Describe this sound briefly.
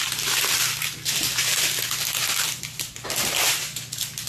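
Small plastic zip-lock bags of diamond painting drills crinkling as they are handled and laid out.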